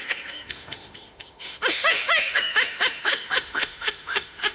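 Hearty human laughter in quick repeated 'ha' bursts: a short bout at the start, then a longer, louder run from about two seconds in.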